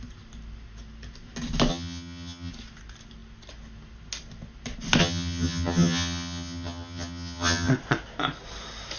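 A small utility knife slicing through the shrink wrap and seal of a cardboard trading card box. Sharp knocks and rustles come from the box being handled and opened, the loudest about 2 s and 6 s in.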